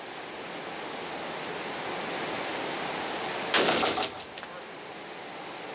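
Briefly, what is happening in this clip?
Three AR-15 rifle shots.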